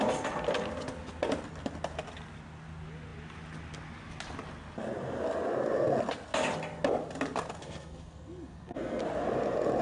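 Skateboard wheels rolling on concrete, building up to a handrail, then the board clacking and slamming down in failed railslide attempts: sharp clatters at the start, a second roll-up ending in a cluster of clacks about six and a half seconds in, and a third roll starting near the end.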